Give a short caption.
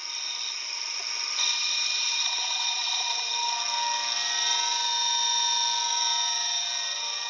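Metal lathe turning an alloy wheel centre.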